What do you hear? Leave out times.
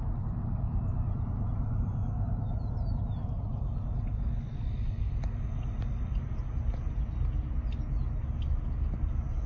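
Low, steady rumble of an approaching BNSF train, building slowly, with birds chirping over it.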